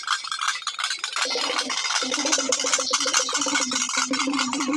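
Procession drumming: dappu frame drums and a barrel drum beaten fast with sticks in a dense run of strokes. A steady pitched tone joins in about one and a half seconds in.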